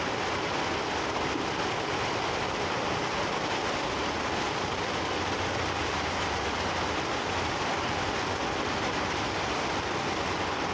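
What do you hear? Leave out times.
Heavy rain pouring onto a city street, a steady loud hiss.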